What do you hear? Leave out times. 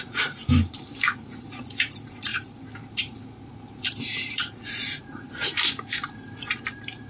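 Close-up eating sounds: wet chewing, lip smacks and sharp little mouth clicks, many times over, as soft steamed pomfret is picked from the bones by hand and eaten.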